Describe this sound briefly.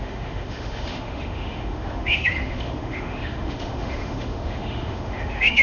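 Birds chirping.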